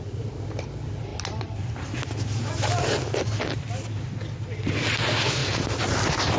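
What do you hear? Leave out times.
Hand screwdriver driving screws into a plastic TV back cover and the set being handled: scattered clicks and knocks over a steady low hum.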